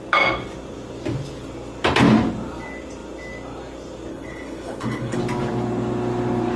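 Microwave oven being loaded and started: a ceramic mug knocks inside, the door shuts with a thud, a few short keypad beeps sound as the time is set, then the oven starts running with a steady hum.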